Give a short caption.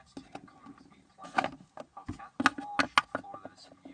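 Rapid clicks and taps of small plastic toy figures being handled and knocked on a surface, with brief bits of voice.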